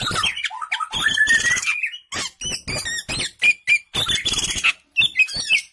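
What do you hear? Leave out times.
Oriental magpie-robin (kacer, pied 'blorok' form) singing loudly in a fast, varied run of clear whistles, sweeping glides, harsh rasping notes and clicks.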